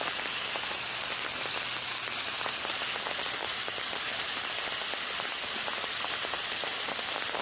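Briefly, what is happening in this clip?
Steady splashing rush of floodwater running down over rocks and through leaf litter.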